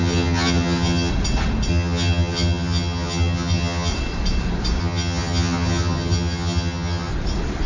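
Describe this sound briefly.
Freight train cars rolling past close by.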